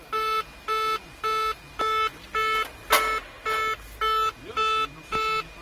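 Cessna landing-gear warning horn beeping on and off at an even pace, about three beeps every two seconds. It sounds because the gear is not down and locked. A short rustle of handling comes about two and a half seconds in.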